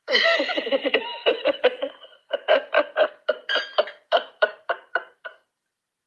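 A person laughing: a drawn-out pitched laugh that breaks into a run of quick bursts, about four a second for some three seconds.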